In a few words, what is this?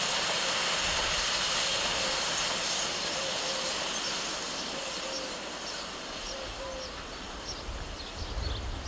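freight train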